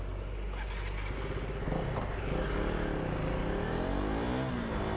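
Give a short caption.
KTM RC 200's single-cylinder engine under way on the road.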